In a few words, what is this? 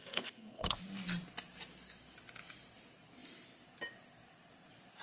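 cardboard box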